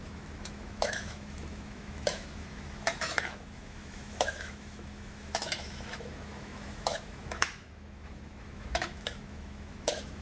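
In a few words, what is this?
cooking utensils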